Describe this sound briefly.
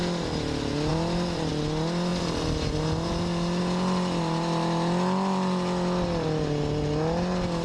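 A Suzuki RF600 motorcycle engine (an inline-four) powering an off-road buggy, heard from on board while driving.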